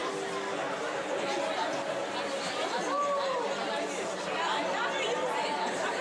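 Audience chatter in a large auditorium: many people talking at once, no single voice standing out.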